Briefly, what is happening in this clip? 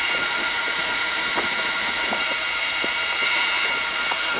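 Sinker EDM machine running with a steady hum and hiss, several thin high-pitched whines held level through it and faint scattered ticks.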